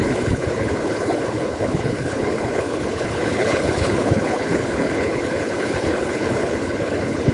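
Steady wash of sea water against the jetty rocks, an even rushing noise, with a faint steady hum underneath.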